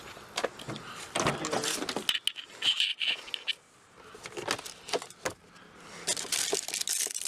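Keys jangling and clattering, with knocks and handling noise as someone gets into a car and moves things about inside. Dense crisp rustling near the end, like papers being shuffled.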